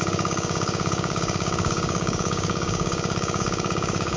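Engine idling close by, a steady, even pulse of about ten beats a second.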